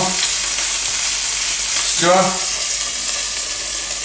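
Frozen pelmeni frying in oil in a frying pan, with steady sizzling and a hard crackling spatter as water still in the thawing dumplings hits the hot oil.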